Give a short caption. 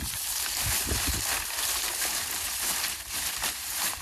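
Dry reed stalks rustling and crackling as bundles are handled and stood against a wooden frame.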